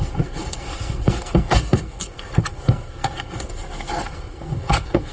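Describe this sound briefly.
Scattered clicks, taps and rubbing from a 5G router's plastic casing and wired power cable being handled as the board and cable are pushed back inside the housing.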